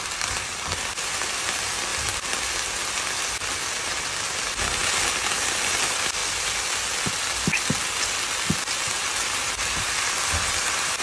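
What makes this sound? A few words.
frying pan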